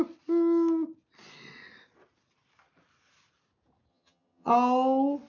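A woman laughing and making wordless vocal sounds: short chuckles at the start, a steady held hum about half a second in, and a breathy laugh. A long falling 'oh' comes near the end.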